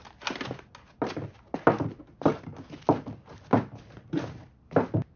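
Footsteps of a man and a small child walking across bare wooden floorboards, one step about every half second or so in an even rhythm.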